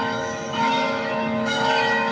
Soundscapes > Urban
Nice - Church Bells Nice, France
Recorded on an iPhone SE from a top floor window.